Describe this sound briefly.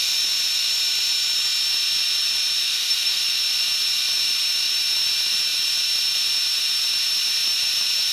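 Milling machine spindle running at a steady speed with an end mill fitted, giving a high, even whine made of several tones.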